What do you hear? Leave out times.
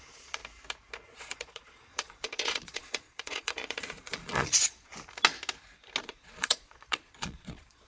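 Irregular plastic clicks, taps and scrapes as a plastic pry tool works the mirror glass and housing of a Toyota Prius side mirror loose, with a faint low rumble underneath at times.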